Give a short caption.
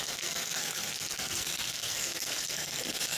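Diced pork frying in a hot pan: a steady sizzle full of small crackles and pops.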